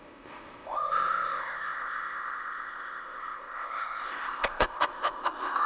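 A man's long, high, wavering yell, held for about five seconds from about a second in, like a kung-fu cry. A few sharp knocks come near the end.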